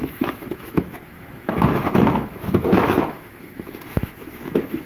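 Rustling and light clicks of packets of fly-tying feathers being handled and rummaged through in a box, louder in two stretches around the middle, with a single sharp tap near the end.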